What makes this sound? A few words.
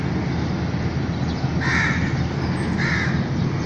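crow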